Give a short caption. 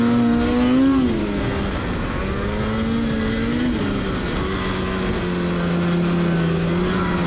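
Snowmobile engine running under way on a trail.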